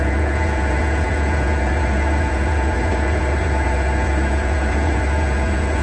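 CNC turning lathe running in its automatic cycle, its spindle turning an aluminium workpiece: a steady machine hum with a strong low drone and several constant tones above it.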